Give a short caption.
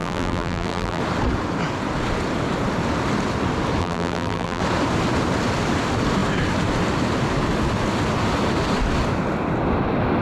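Whitewater rapids of a river in high flood flow rushing and churning around a packraft, a steady loud roar of water.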